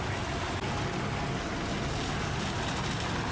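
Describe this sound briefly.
Slow street traffic: engines of cars, pickups and a truck running steadily, with tyre noise over a rough, potholed road surface.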